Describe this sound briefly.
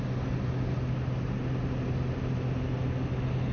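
Steady drone of a small high-wing propeller plane's engine, heard from inside the cabin in flight, with a strong low hum.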